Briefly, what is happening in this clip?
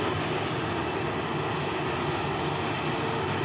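Jet airliner engines running steadily: a constant low hum under a wide, even hiss that does not change.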